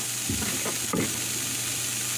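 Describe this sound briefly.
Handling noise from a camera that has been set down with its lens covered: a few short knocks and rubs.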